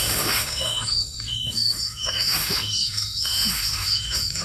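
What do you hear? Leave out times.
Night insects chirping steadily.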